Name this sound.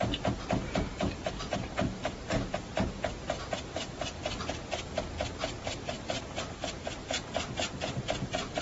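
paintbrush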